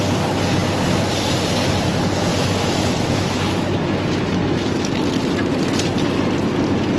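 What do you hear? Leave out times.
Garden hose nozzle spraying water through a dirty rooftop air conditioner's condenser coil to wash the dirt out: a steady hiss of spray and splashing water. A steady low hum runs underneath.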